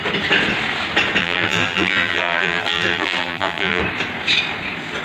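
Irregular light clicks and knocks of plastic and metal parts being handled as the blower wheel and fan motor are fitted into a split-type air-conditioner's indoor unit.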